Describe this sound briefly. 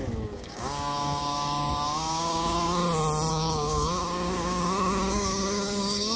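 Small two-stroke petrol engine of a 1/5-scale Baja 5B RC buggy revving high.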